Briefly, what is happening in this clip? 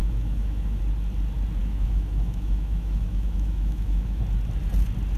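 A car being driven, heard from inside the cabin: a steady low rumble of engine and road noise.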